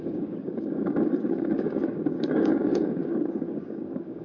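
Loudspeaker sound from a laser-beam photodetector as baby powder drifts through the beam, the dust particles flickering the light: a dense, irregular noise with three sharp clicks a little past the middle.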